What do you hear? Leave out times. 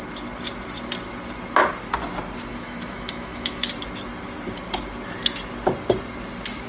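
Light clicks and knocks of a metal carburettor and its small brass parts being handled on a towel-covered workbench, with three louder knocks.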